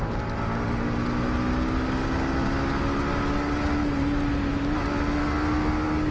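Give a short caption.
Motorcycle engine pulling under way while riding.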